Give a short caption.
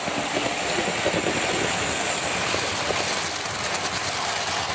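Model trains running on a model railway: a steady whir of small motors and wheels clicking over the rail joints.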